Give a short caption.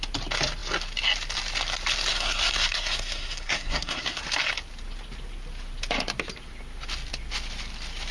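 Marshmallow bunny candies tossed onto a car dashboard and a plush monkey: scattered light taps and soft thuds, with stretches of crinkly rustling in between.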